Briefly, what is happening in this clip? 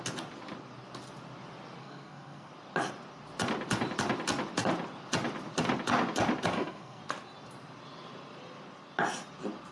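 Large kitchen knife chopping red chillies on a wooden cutting board.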